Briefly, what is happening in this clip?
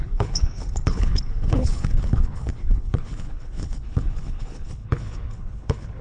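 Basketball dribbled on a hardwood gym floor.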